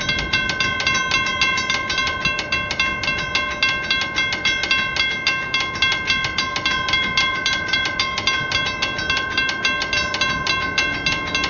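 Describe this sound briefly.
Two Western Cullen Hayes mechanical level-crossing bells start ringing together as the crossing activates, a rapid, steady stream of strokes.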